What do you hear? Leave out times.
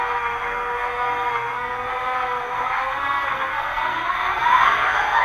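An HO-scale EMD SD40-2 model locomotive's ESU sound decoder playing diesel prime mover sound through its speaker. The engine holds a steady idle.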